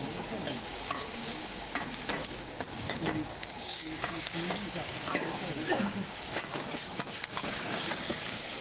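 Food sizzling in a hot wok over a gas burner while it is stir-fried, the metal ladle scraping and clicking against the wok again and again.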